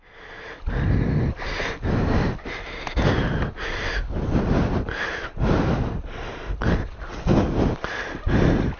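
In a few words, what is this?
breathing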